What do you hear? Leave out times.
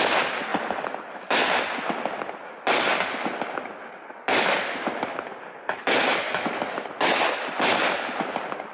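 Fox Fireworks Premium Willow 25-shot consumer fireworks cake firing its shots in sequence.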